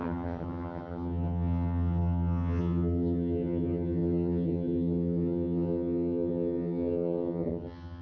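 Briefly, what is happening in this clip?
Rushing wind and riding noise.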